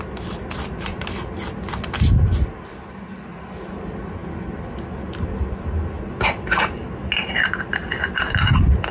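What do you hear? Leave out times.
Handling noise of a Rodenstock TV-Heligon 42mm f/0.75 lens and its E-mount adapter being twisted together by hand: small clicks, rubbing and metal scraping.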